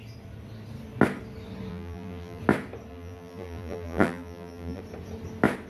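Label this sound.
loudspeaker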